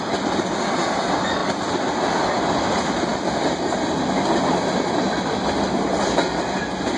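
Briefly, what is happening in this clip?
CSX freight train's tank cars and covered hopper cars rolling steadily past close by, a continuous rumble of wheels on rail.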